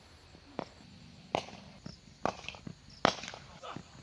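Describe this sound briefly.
Cricket bat striking the ball: a run of sharp cracks, about a dozen, irregularly spaced.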